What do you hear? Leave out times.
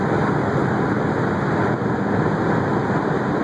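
Steady in-cabin driving noise of a 1978 Ford Fairmont wagon under way: engine, tyre and wind noise blend into one even rush.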